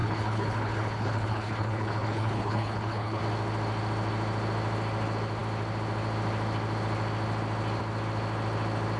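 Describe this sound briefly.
Antique circular sawmill running without cutting: a steady machine drone as the drive and large circular blade spin free.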